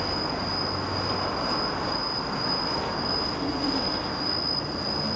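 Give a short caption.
A thin, steady high-pitched whine over faint background noise.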